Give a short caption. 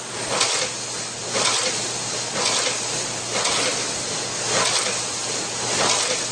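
HaoHann HAF-2M snap button fastening machine setting spring snap buttons.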